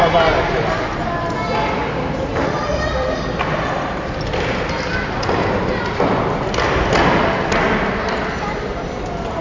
Ocelářská Praha, Česká republika - lezecká stěna BigWall
inside the climbing center
Praha-Praha, Czech Republic, 9 October 2014, 16:15